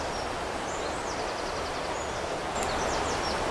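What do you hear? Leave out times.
Steady rush of flowing river water with small songbirds chirping and trilling over it in short, high twittering phrases.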